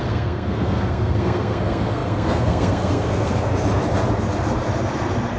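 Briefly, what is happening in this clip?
Boeing 737 jet climbing out overhead after takeoff: the steady roar of its twin turbofan engines.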